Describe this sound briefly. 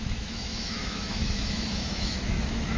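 Steady low rumble of outdoor background noise with a faint steady hum.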